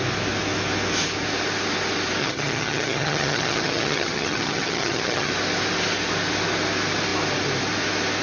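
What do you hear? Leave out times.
Rotary jade-carving handpiece spinning steadily with its pointed bur against a jade pebble, a continuous motor whir over a broad hiss.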